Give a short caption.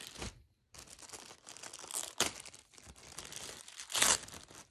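Clear plastic packaging bags crinkling and rustling as they are handled, with a few sharper, louder crackles among softer rustling.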